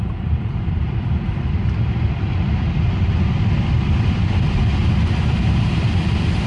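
Low, steady rumble of a Tesla Model Y rolling slowly under Smart Summon, heard from inside the cabin. There is no engine note, and it grows gradually louder.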